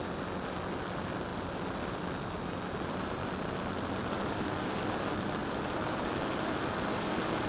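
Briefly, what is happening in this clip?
Precision Aerobatics Extra 260 radio-control model aeroplane in flight, heard from a tiny camera taped to the airframe: steady wind rush over the buzz of its electric motor and propeller.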